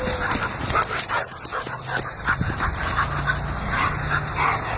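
A dog panting faintly in quick, repeated breaths.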